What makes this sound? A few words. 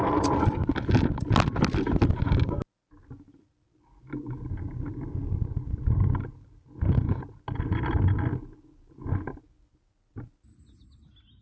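zipline pulley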